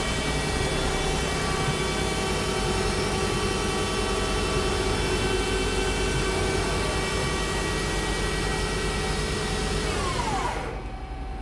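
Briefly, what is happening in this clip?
Hyundai WIA SKT-200 CNC lathe spindle running at speed with its 8-inch chuck spinning: a steady mechanical whine made of many tones.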